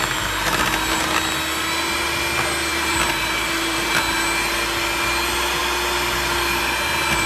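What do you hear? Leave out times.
Electric hand mixer running at one steady speed, its beaters whipping thick cake batter.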